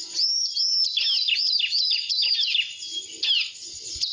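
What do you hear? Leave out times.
Bar-winged prinia (ciblek) calls: a dense run of rapid high chirps and trills repeating almost without a break, with a few brief pauses. This is the ciblek lure call used to draw the birds in to glue-baited perches.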